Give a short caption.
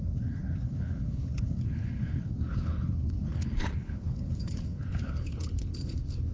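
Metal climbing gear on a harness rack, carabiners and cams, clinking and jangling as the climber moves.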